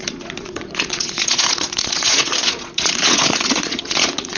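Foil wrapper of a trading card pack crinkling as hands tear it and peel it open, starting about a second in, with a brief pause just before three seconds.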